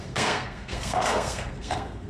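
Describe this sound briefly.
Metal drywall knife strokes across a ceiling joint, laying on and spreading joint compound.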